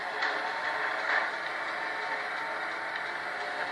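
Racing-game car engine and tyre sounds playing through the Moto X Play smartphone's small speaker: a steady mid-range drone with little bass.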